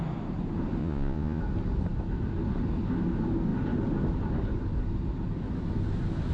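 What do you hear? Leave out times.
Car ferry underway at sea, heard from the open stern deck: a steady low rumble of the ship with wind and wake noise.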